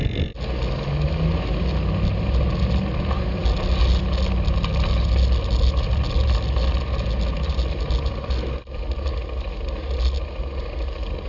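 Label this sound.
bicycle ride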